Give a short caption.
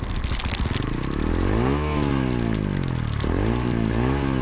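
TVS Ronin 225's single-cylinder engine idling.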